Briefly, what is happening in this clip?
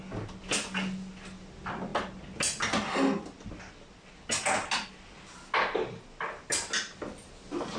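Irregular plastic clicks and knocks from a consumer unit (fuse board) being handled and worked loose by hand.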